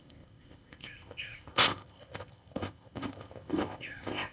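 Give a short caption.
Close-up chewing and crunching of food eaten by hand, picked up by a clip-on microphone: a run of crisp bites and chews.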